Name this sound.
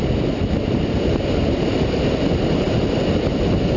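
wind noise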